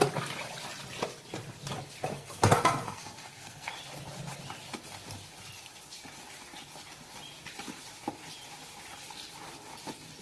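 Dishes and plastic containers knocking against each other and the stainless steel sink, with the loudest clank about two seconds in, then a soapy sponge scrubbing a plastic bowl by hand with a steady rubbing sound.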